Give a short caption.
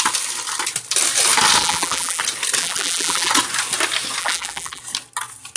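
A bag crinkles as it is peeled off a hard block of microwaved cornstarch, and the block cracks into brittle chunks that rattle against an aluminium foil pan. The sound comes in bursts with a few short pauses.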